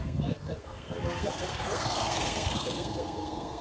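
A motor vehicle passing close by on the road, building up from about a second in and fading away near the end, over voices talking in the first second.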